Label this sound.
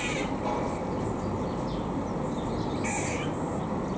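squirrel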